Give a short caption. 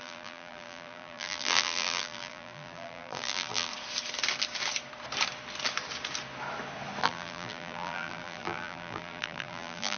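Hands rummaging through shredded paper packing filler in a cardboard box and handling a paper-wrapped bowl: irregular rustling and crinkling with scattered sharper crackles.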